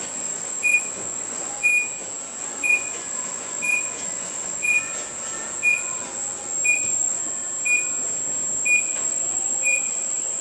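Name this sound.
bench handling machine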